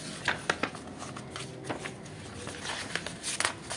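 Paper pages of a book being flipped through rapidly by hand: a series of quick papery flicks and rustles.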